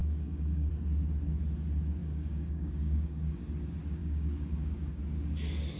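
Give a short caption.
A steady low rumble.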